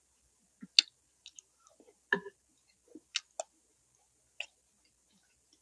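Close-miked eating: a person chewing braised pork leg and rice, heard as scattered sharp mouth clicks and smacks, about half a dozen in all, the loudest about a second in and near the middle.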